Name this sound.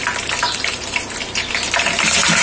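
frying food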